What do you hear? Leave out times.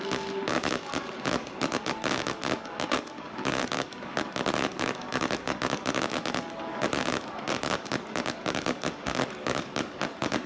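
Fireworks display.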